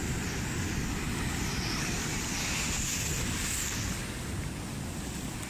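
Sea surf washing around, with wind buffeting the microphone in a steady low rumble; the rush of water swells briefly about two and a half seconds in.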